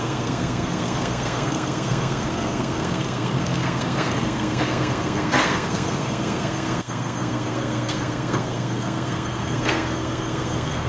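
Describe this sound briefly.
Bottling-line machinery running.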